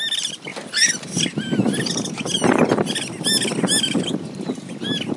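Rapid, high squeaky peeping calls from small birds, several a second, over scuffing footsteps on straw-covered ground.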